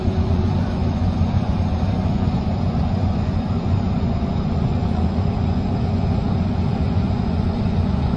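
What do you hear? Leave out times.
Doosan excavator's diesel engine running steadily.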